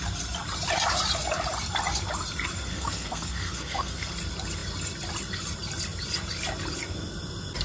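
Coil whisk stirring a thin milk-and-cocoa pudding mixture in a stainless steel pot: liquid sloshing and swirling, with many light ticks.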